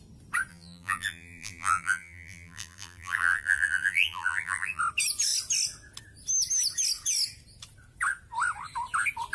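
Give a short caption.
Oriental magpie-robin (kacer) singing a string of varied phrases: fast repeated trills, clear whistled notes and a rasping call, separated by short pauses.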